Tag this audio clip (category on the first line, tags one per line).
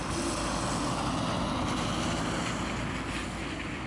Sound effects > Vehicles
vehicle
tampere
rain